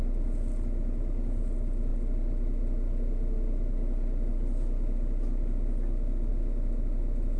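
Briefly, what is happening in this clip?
Irisbus Crealis 18 GNV articulated bus heard from on board, its natural-gas engine running steadily with a deep rumble.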